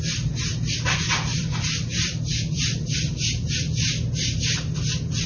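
A paintbrush stroking black chalk paint onto a wooden headboard, a quick, even brushing rasp of several strokes a second, over a steady low hum.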